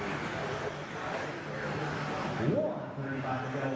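Electric 2WD stock-class RC buggies running on an indoor track, their motors giving a steady whine. A little past two and a half seconds in, a sharp rising whine comes as one car accelerates.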